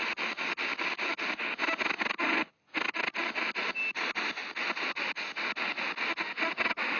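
Spirit box radio sweeping through stations, played through a small Altec Lansing portable speaker: choppy static and radio fragments chopped up several times a second, with a brief dropout about two and a half seconds in.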